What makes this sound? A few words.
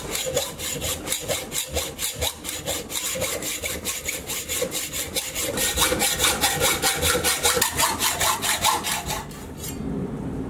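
hacksaw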